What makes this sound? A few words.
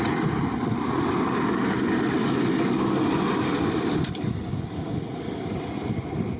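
jet engine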